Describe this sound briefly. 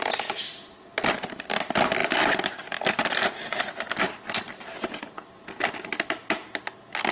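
A diecast model's cardboard box and packaging being opened and handled: irregular taps, scrapes and rustling, with scattered sharp clicks.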